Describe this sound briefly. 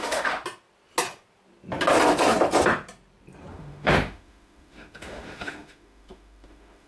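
Knife and fork scraping and clinking against a china plate as cooked rabbit meat is cut off the bone.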